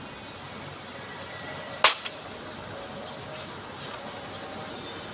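A single sharp metallic clink of a hand tool striking metal about one and a half seconds in, ringing briefly, with a smaller knock just after, over steady workshop background noise.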